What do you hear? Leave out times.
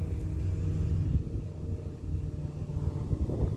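Motor vehicle engines idling with a steady low rumble.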